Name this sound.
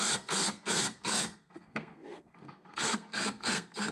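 scrubbing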